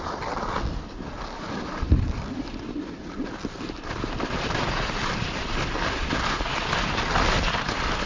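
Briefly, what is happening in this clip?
Skis hissing and scraping over firm, wind-scoured snow while skiing downhill, with wind buffeting the camera microphone.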